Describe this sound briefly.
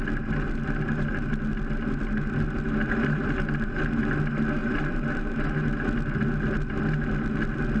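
Steady ride noise of a BMX bike rolling on asphalt, picked up by a camera mounted right beside the wheel: tyre and road rumble with a constant droning hum.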